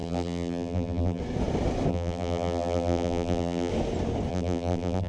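Motorcycle engine running under way, with a rushing haze of wind and road noise over it. Near the end the sound changes abruptly to a steady, low engine idle.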